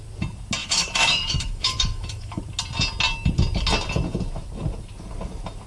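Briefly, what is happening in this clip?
Light metallic clicks and clinks as a factory seat bolt is dropped into a metal seat-bracket adapter and threaded in by hand.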